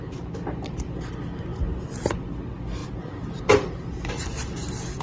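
Pokémon trading cards being handled and slid past one another in the hand, giving a few soft card flicks, clearest about two and three and a half seconds in, over faint room tone.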